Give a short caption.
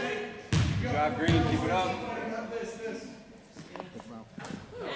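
A basketball bouncing on a hardwood gym floor a few times, sharp thuds among spectators' chatter.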